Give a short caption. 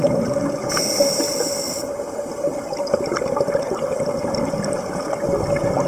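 Underwater sound of a scuba diver breathing through a regulator.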